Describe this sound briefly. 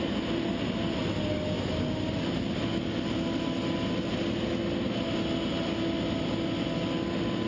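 Kobelco SK250 long-reach excavator's diesel engine and hydraulics running steadily as it works, heard from inside the cab.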